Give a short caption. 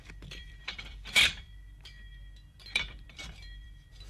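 Bamboo poles knocking against each other as they are picked up and handled.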